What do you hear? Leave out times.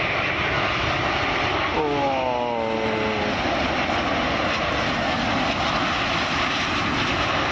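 Airbus A330-900neo airliner's jet engines on final approach to land, passing low: a loud, steady jet rumble.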